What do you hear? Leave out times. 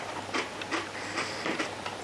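A ridged potato chip being crunched while chewed with the mouth closed.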